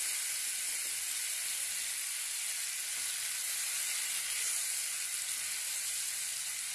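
Wet spice paste of ginger, cumin, turmeric and chilli powder sizzling steadily in hot oil in a non-stick kadai, just added to the oil and being fried, easing off slightly as it cooks. It is stirred with a silicone spatula.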